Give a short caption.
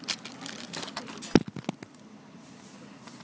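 Handling noise of plastic toy packaging: bags crinkling and small plastic parts clicking and scraping.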